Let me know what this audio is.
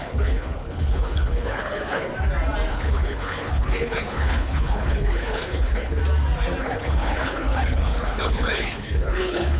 May 5 2022 110843 PM audio behind a bar
Audio behind a bar in Arcata California